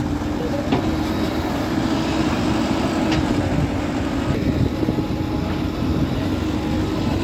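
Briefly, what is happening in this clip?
Diesel engine of a JCB 4DX backhoe loader running steadily under working load as it digs and loads soil, with a few sharp knocks from the bucket and the steel tractor trolley.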